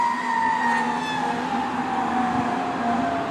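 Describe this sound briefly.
Fire truck sirens wailing, the pitch sliding slowly down and back up.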